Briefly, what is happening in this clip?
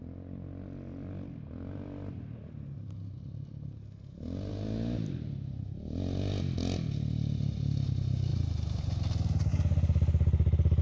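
A Honda TRX quad's big-bore 416cc four-stroke engine, fitted with a JE piston, revving as it is ridden.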